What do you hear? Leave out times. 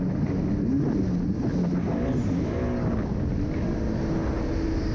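A 2019 Yamaha GP1800R personal watercraft's supercharged four-cylinder engine running under way at cruising speed.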